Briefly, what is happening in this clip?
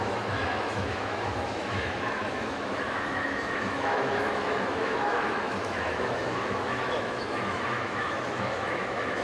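Dogs barking and yipping over a steady babble of crowd voices.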